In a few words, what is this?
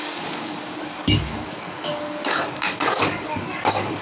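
spoon on pan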